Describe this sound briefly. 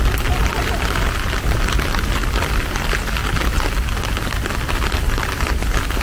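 Steady rain falling, a dense ticking of raindrops.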